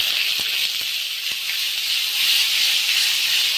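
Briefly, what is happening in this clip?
Onion paste sizzling in hot oil in a kadai while being stirred with a spoon.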